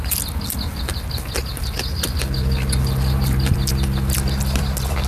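A person chewing food close to the microphone: scattered wet mouth clicks and smacks. A steady low hum comes in about halfway through.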